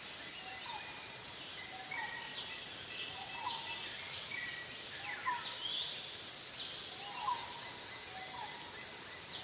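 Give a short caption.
Outdoor natural ambience: a steady high-pitched insect drone with many short chirping calls over it.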